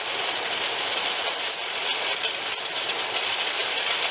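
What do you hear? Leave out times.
Heavy rain mixed with hail, falling steadily on a lawn and nearby surfaces, with hard pellets rattling.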